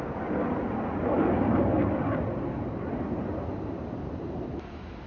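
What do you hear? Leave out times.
Aircraft passing overhead.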